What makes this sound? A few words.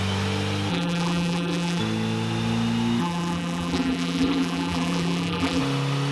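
car engine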